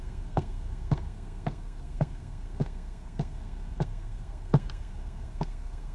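Evenly paced footsteps, a little under two steps a second, each a short soft knock.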